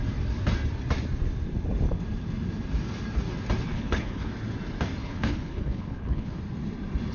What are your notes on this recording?
Simple dictophone. Train wheels sound and wind sound.